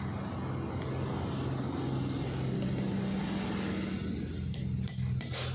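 Hammer tapping a 13 mm socket down over a valve stem to seat the valve stem seal on a Mahindra 265 DI cylinder head, metal on metal: a few quick taps at the start, then a run of taps again from about four and a half seconds in. In between, a steady low engine hum.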